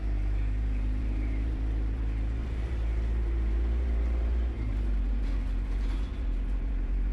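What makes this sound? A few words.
bus engine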